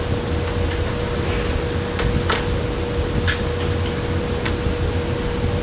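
A handful of light, irregularly spaced clicks and taps as a Siamese cat bats a small hedgehog toy about on carpet, over a faint steady high hum.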